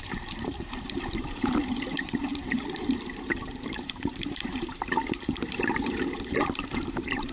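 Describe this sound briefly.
Underwater sound picked up by a camera below the surface.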